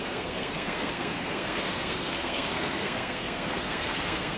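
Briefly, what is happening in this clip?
Fast, turbulent river current rushing below a dam's open gates, a steady, even rush of water.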